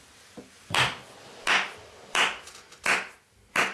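One person clapping slowly: five single claps evenly spaced about two-thirds of a second apart, starting about a second in.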